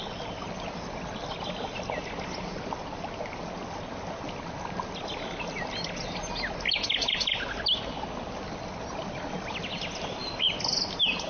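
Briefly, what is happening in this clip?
Mountain stream running steadily, with a songbird singing over it.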